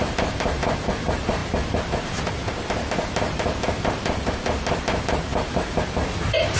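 Faber-Castell Polychromos coloured pencil scratching across hot-press watercolour paper in short quick strokes, about three to four a second, as fur is hatched in. Near the end comes one sharper, louder click.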